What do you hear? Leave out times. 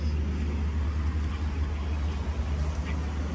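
Steady low rumble of outdoor town ambience with traffic on a nearby street.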